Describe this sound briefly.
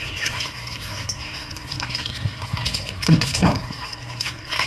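Tap water running into a stainless steel sink while unripe bananas are rinsed and rubbed by hand, with splashing and occasional knocks of the bananas against the sink.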